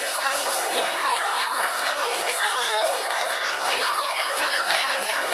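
Many people talking at once: steady group chatter with overlapping voices, none standing out.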